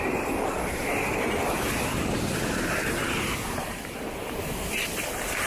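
Ocean surf breaking and washing up the beach, with wind buffeting the microphone. The wash swells loudest in the first half.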